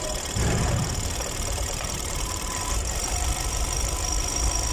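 2015 Hyundai Sonata's GDI four-cylinder engine idling unevenly with a misfire, the sign of a dead number 4 cylinder that has no compression. A single sharp click about two seconds in.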